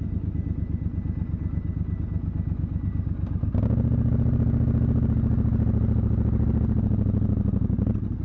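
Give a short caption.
Triumph Scrambler motorcycle engine running in slow stop-and-go traffic, ticking over between four short bursts of throttle that rise and fall in pitch.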